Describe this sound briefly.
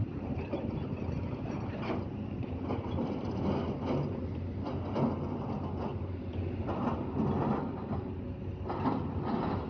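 Heavy earthmoving machinery at work.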